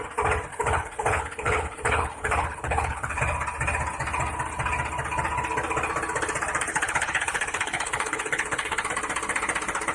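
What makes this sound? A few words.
tractor engine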